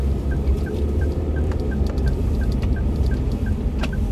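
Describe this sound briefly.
Car cabin while driving.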